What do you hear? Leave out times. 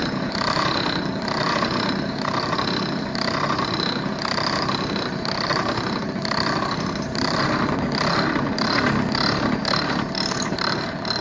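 Milling machine spinning a high-mass balanced fly-cutter as it takes a finishing cut across the face of a metal block, a steady machine whine with an even, fast pulsing from the single cutting tool's interrupted cut.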